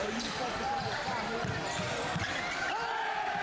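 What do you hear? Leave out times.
Basketball game sound in a large gym: a ball bouncing on the hardwood court, a few short high squeaks of sneakers, and steady overlapping voices of players and spectators echoing in the hall.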